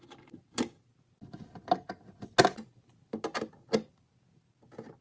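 Metal cam-lock fittings clicking and scraping against the particleboard panels of a flat-pack TV stand as they are set into their holes and turned with a hand screwdriver: an irregular run of light clicks and knocks.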